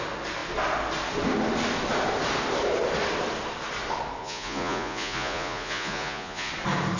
Esch-sur-Alzette, Luxembourg - Deep mine
Exploring a very deep tunnel in the Ellergrund mine. We are in the called green ore layer. It's the deeper layer of the mine, which counts 8 levels : the green, the black, the brown, the grey, the red, the wild red, the yellow and the wild yellow. Unfortunately for us, as it's very deep, there's a lot of water. We are trying to cross a flooded district.